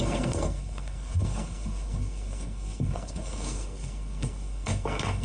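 A Bernette sewing machine stops stitching right at the start, its sound dying away within about half a second. Then come a few faint, scattered clicks and taps from handling the fabric and the machine.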